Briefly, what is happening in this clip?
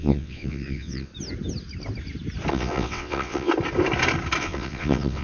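Young elephant chewing and crunching sweet potatoes, apples and pellets, with irregular crunches throughout.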